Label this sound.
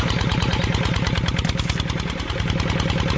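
diesel engine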